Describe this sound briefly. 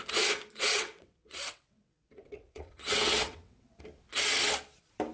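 Hand-working of small steel knife-handle bolster plates: rasping file and sandpaper strokes in quick groups with short pauses.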